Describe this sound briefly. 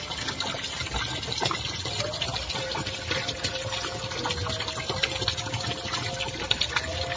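Shallow water running and trickling over stones in a narrow muddy ditch, a steady rushing hiss. A faint wavering tone sits in the background.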